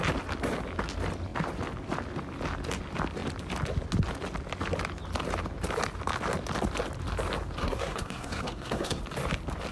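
Footsteps and a horse's hooves crunching on gravel at a walk, irregular and continuous, with one sharper knock about four seconds in.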